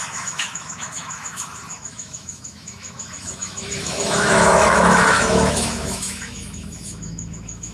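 Insects trilling in a steady, fast, high-pitched pulse. A louder swell of noise rises and fades about four and a half seconds in.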